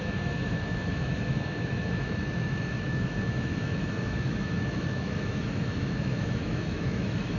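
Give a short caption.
Laser engraving machine running while it engraves glass.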